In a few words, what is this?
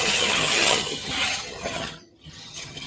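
water splashing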